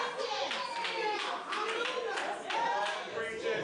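Hand clapping in a church congregation, sharp claps at about three a second for a couple of seconds, with voices calling out over them.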